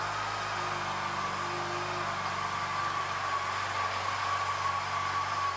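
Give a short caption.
A few faint clicks.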